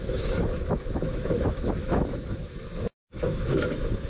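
Wind buffeting the microphone aboard a small boat on choppy water, a steady low rumble broken by scattered short knocks. The sound drops out completely for a moment about three seconds in.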